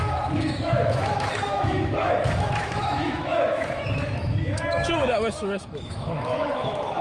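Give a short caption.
Basketball bouncing on a wooden sports-hall floor during play, with players' shouted calls over it, all echoing in the large hall.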